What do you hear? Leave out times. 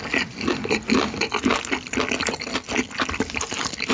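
Close-miked eating of rosé-sauce fried chicken: crisp crunching bites and chewing, many sharp crunches in an irregular run.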